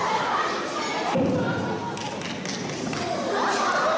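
Voices in a hall, with one heavy thump about one and a half seconds in.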